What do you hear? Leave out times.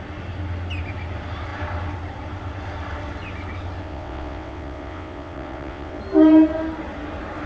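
Pair of DRS Class 68 diesel locomotives hauling a train past with engines running steadily.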